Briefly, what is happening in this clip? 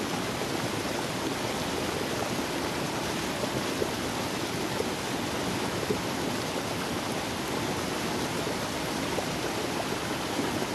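Rain-swollen stream pouring down a small rocky drop: a steady, loud rush of water.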